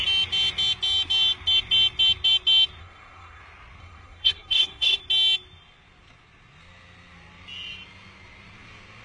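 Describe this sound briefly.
A vehicle horn honking.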